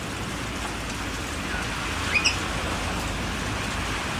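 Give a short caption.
Steady rain falling, with short, sharp bird calls breaking through it several times.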